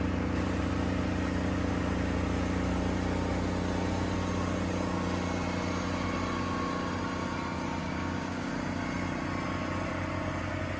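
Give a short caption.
Big Bud 525/50 four-wheel-drive tractor's 525 hp diesel engine running steadily under load while pulling a wide tillage implement through the ground.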